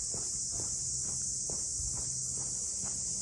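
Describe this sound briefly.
Steady, high-pitched chorus of cicadas buzzing without a break.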